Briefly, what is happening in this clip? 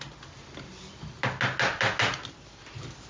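Trading cards and card boxes being handled and moved on a table: scattered light rustles and taps.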